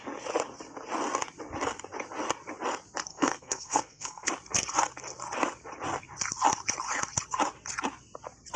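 Close-up crunching and chewing of refrozen ice coated in matcha powder: a dense, irregular run of crisp cracks as the ice breaks between the teeth.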